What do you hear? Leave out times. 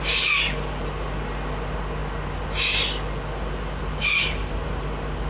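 Young Eurasian eagle-owl giving short, hoarse, hissing begging calls.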